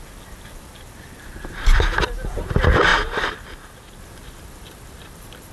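Close handling noise: a sudden knock and rustle about one and a half seconds in, then a longer burst of rustling about a second later.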